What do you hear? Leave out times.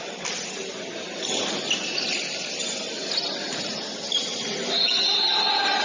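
Basketball game sounds in a gym hall.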